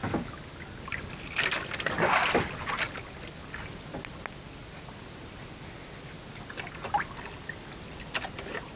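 Soft water sloshing around a small outrigger fishing boat, with two sharp knocks close together about halfway through.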